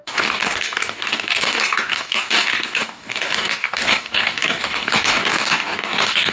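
Crinkly plastic snack bag of Calbee Shrimp Chips being handled, with a hand rustling about inside it. The crinkling goes on steadily and stops about a second before the end.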